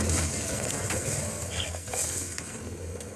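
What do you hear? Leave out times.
Budgerigars chattering and chirping.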